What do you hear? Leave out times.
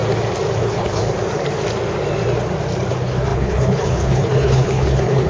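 Wind blowing over the microphone on open water, a steady rushing noise with water lapping around the kayak.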